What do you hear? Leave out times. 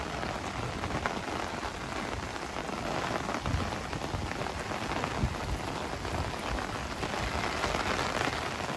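Heavy rain falling steadily.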